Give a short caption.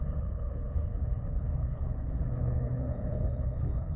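Interior running noise of a JR East E231 series commuter train, heard from the upper deck of a bilevel Green car: a steady low rumble of wheels on track with a hum of several steady tones over it.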